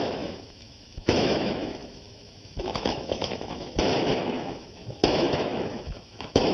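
Gunshots on an old 1930s film soundtrack: about six shots roughly a second apart, each with a long fading tail.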